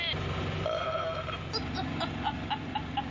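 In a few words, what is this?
bus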